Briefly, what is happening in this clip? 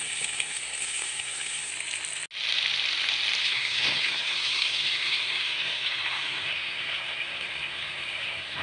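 Chicken pieces coated in thick chilli spice paste sizzling as they grill in a hot non-stick pan, a steady hiss.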